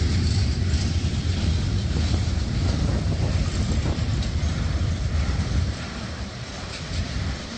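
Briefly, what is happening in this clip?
Norfolk Southern manifest freight train rolling past close by: tank and covered hopper cars' wheels clattering over the rails in a steady low rumble.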